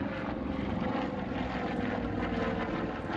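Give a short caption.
Avro 19 twin-engine propeller aircraft flying past overhead, its two Armstrong Siddeley Cheetah radial engines and propellers running steadily. The pitch falls slowly as it passes.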